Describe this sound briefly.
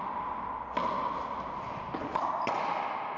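Racquetball rally in an enclosed court: a series of sharp cracks as the ball is struck by racquets and hits the walls, each one ringing and echoing around the court.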